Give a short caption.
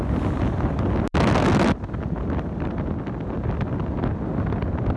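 Wind rushing over a phone microphone while travelling along a road, with a steady low rumble of vehicle and road noise.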